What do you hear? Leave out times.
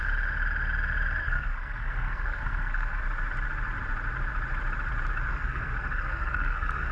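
Motorcycle engine running as it is ridden, the note rising and falling with the throttle, with steady wind and wet-road noise on the bike-mounted camera's microphone.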